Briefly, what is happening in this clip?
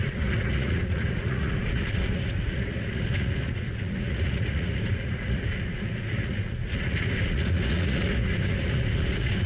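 Wind rushing over a moving bicycle's GoPro Hero 3 microphone, mixed with the rumble of tyres rolling on tarmac. The steady noise swells and eases as the bike's speed changes.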